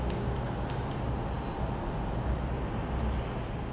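Steady low background rumble with a faint hiss and no clear beep, cut off suddenly at the end.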